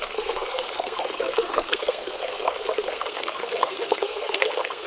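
Water trickling and splashing in a hot spring pool: a steady trickle with many small splashes.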